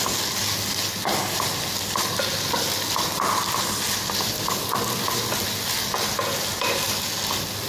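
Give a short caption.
Diced vegetables with tomato puree sizzling in a small pan while a wooden spatula stirs them continuously. The spatula scrapes and taps against the pan at irregular moments.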